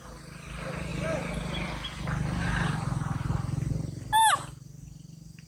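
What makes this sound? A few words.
monkey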